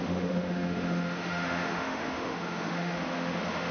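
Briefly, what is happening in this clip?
A few bird chirps.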